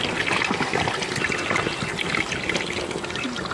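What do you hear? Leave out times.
Water poured from a kettle into a cooking pot, splashing and trickling.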